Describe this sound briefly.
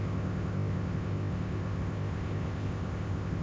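Diesel engine of a Tigercat 718E wheeled feller buncher running steadily under load as the machine drives through deep flood water: an even, deep drone.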